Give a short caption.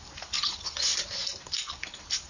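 Close-miked eating: wooden chopsticks clicking and scraping against a ceramic bowl, with noodles and broth being slurped and chewed, in a quick, irregular run of clicks and mouth sounds.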